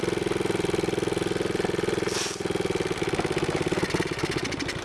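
70cc Chinese ATV's small single-cylinder engine running steadily, then dying near the end as the fuel tank runs dry.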